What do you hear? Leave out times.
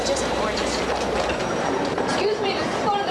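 Many voices chattering in a busy elevator lobby over a low hum.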